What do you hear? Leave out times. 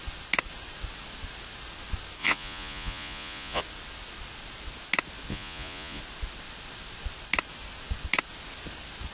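Computer mouse clicking.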